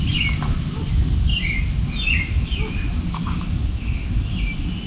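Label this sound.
bird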